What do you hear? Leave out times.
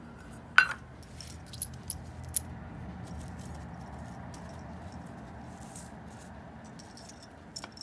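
Small metal parts of a baitcasting reel clinking and clicking as they are handled, in irregular taps.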